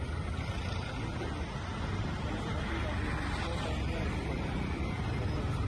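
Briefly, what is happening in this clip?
Roadside town traffic: motor vehicles passing steadily, one growing louder and going by late in the stretch, with people talking indistinctly nearby.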